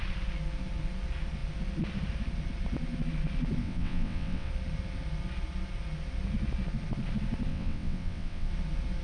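A steady low rumbling drone with a faint hum, unbroken throughout.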